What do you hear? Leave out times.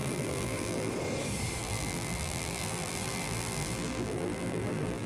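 Cape Air Cessna 402C's twin piston engines running on the runway.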